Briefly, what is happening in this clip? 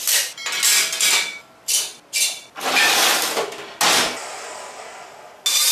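Metal-shop sounds in short edited segments: a DeWalt abrasive chop saw cutting through steel stock with a long grinding whine, amid clanks and scrapes of steel pieces being handled on a steel table.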